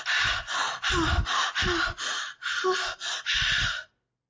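A woman panting in a quick run of short, breathy, gasping breaths, a few with a brief voiced catch, performed as a demonstration of sexy panting in bed. It stops suddenly about four seconds in.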